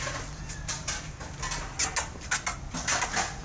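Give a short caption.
Kittens mewing in short, high-pitched squeaks, several in quick succession, coming in three bursts.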